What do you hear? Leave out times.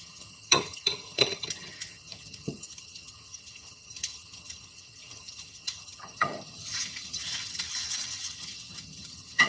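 Butter sizzling and crackling as it melts in a hot frying pan, a steady hiss full of small pops.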